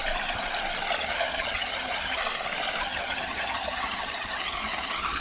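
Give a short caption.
Steady, fairly faint rush of running water with no distinct events.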